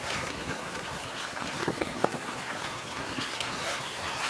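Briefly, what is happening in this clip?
Wind on the microphone and water rushing and splashing along the hull of a Beneteau First 20 sailboat under sail, with scattered short knocks.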